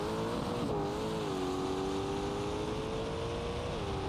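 Twin-turbo LS V8 of a 1968 Camaro at full throttle on a drag-strip pass, its pitch climbing steadily. The pitch drops about a second in and again near the end as the automatic transmission shifts up.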